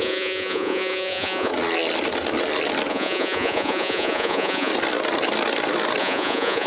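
Genesis Valtryek remote-control Beyblade spinning and skidding around a plastic Beyblade stadium: a loud, steady whirring rattle. A humming tone sounds over the first couple of seconds.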